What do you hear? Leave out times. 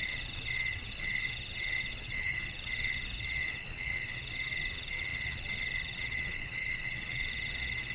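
Night insects, crickets among them, chirping together in a steady chorus.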